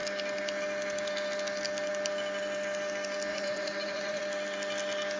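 TSC TC300 thermal transfer label printer running as it prints and feeds out satin care labels: a steady mechanical whine with fine rapid ticking. It stops abruptly near the end.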